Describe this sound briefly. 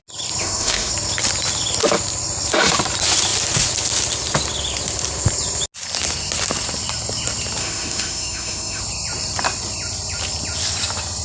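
Steady, high-pitched insect chorus with scattered sharp knocks and rustles.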